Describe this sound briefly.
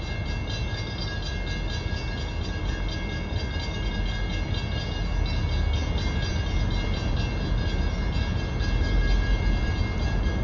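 Diesel locomotive's multi-chime air horn blowing a series of blasts.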